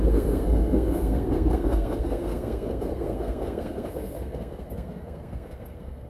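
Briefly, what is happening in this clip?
NJ Transit locomotive-hauled passenger train passing, with a steady low rumble and the clatter of wheels on the rails.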